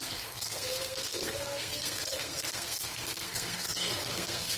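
Stuffed small brinjals frying in oil and masala in a pan: a light sizzle with scattered crackling pops.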